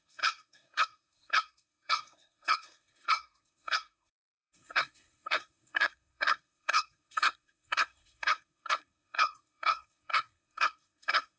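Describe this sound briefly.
Green junglefowl calls played as a hunting lure.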